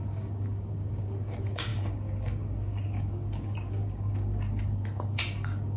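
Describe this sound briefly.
A person chewing raw shrimp, with scattered sharp wet mouth clicks and smacks over a steady low hum.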